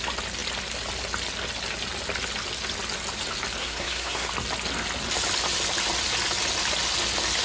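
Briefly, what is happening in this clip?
Battered fish deep-frying in hot grease in a pot: a steady crackling sizzle.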